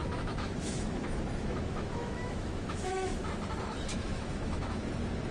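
Bus engine and road noise droning steadily inside the driver's cab. A short horn toot sounds about two and a half seconds in.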